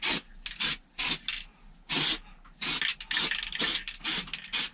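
Aerosol can of plastic primer sprayed onto a plastic car bumper in a dozen or so short hissing bursts, one a little longer about two seconds in. The bursts go on a light dusting coat.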